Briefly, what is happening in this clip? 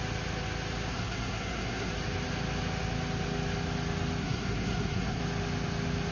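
Tow truck engine idling steadily, with a few sharp metallic clinks as chain hooks are handled.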